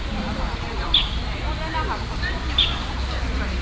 Chiayi Park, Chiayi City - in the Park
in the Park, birds sound
Chiayi City, Taiwan, 18 April